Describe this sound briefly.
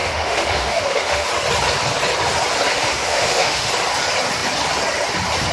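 HO scale model train running steadily along sectional track laid on table-top baseboards: an even rolling rumble of wheels and motor with no breaks.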